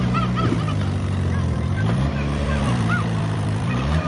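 Tractor diesel engine hauling a heavily loaded sugarcane trolley through mud. Its speed steps up about two seconds in, drops back, then rises again near the end.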